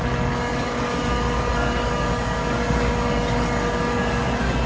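Diesel engine of a heavy multi-axle dump truck running steadily while its tipper bed is raised to dump a load of soil.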